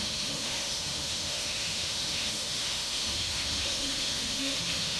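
A steady hiss, even and unbroken, like running water.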